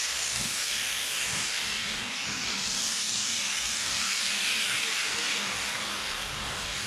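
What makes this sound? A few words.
steam locomotive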